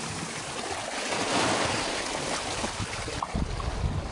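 Small sea waves washing on a sandy shore, a steady hiss of surf. In the second half, wind rumbles on the microphone.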